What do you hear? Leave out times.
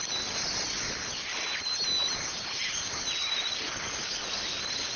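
Electric sander running on the painted wooden legs of a bench: a high, slightly wavering motor whine over a steady rasp.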